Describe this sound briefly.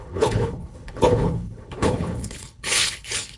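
Irregular rubbing, scraping and light knocking from hands working with small objects on a tabletop, in short strokes that come and go.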